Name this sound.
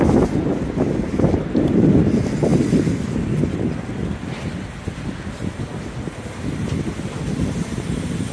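wind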